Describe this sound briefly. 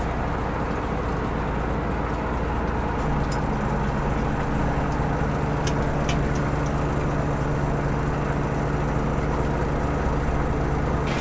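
Fishing boat's engine and deck machinery running steadily.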